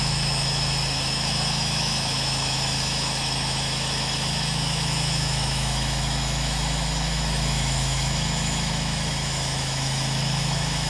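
Pressure-washing rig's engine running steadily, with the hiss of the rinse water spraying from the wand onto the brick.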